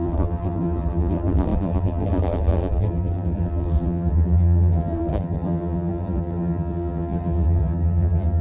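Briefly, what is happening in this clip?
Heavy-equipment diesel engine running steadily at working speed, its pitch shifting slightly now and then, with a few scattered sharp knocks.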